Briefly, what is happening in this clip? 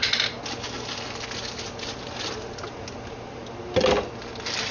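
Plastic bag of marshmallows being handled and opened, crinkling.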